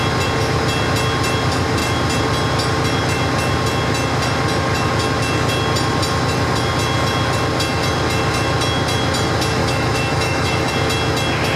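Amtrak GE P42DC Genesis diesel locomotive standing with its engine running: a loud, steady drone with several fixed tones over it.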